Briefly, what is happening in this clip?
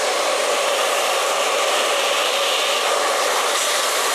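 Hands rubbing and handling a leather-wrapped door panel, with scattered rustles and taps.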